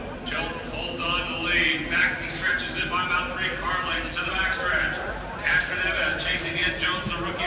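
Continuous indistinct talking of people close by in the grandstand crowd.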